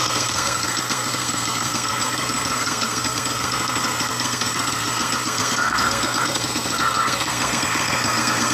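Snowmobile engine running steadily, faint and muffled, with two short higher-pitched notes past the middle.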